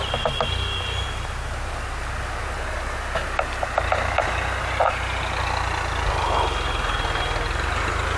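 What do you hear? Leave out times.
Farm tractor engine running in the distance as a low, steady rumble, while it ploughs.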